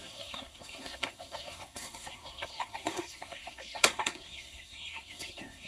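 Chickens clucking while they feed, a run of many short calls with scattered light clicks, and one sharp knock about three and a half seconds in.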